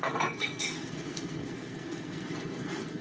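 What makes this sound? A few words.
dishes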